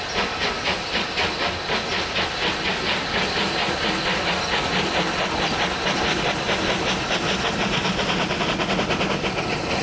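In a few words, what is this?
steam locomotive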